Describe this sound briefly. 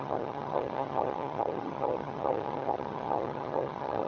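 Fetal heartbeat at 31 weeks picked up by a handheld fetal Doppler.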